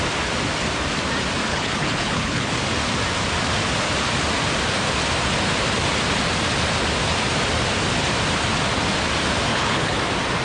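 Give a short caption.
River rapids rushing over and between large boulders: a steady, loud whitewater rush.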